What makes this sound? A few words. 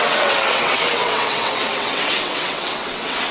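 jet aircraft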